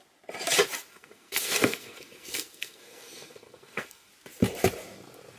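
Items and packaging being handled on a desk: a series of short rustles and knocks, with two sharper thumps about four and a half seconds in.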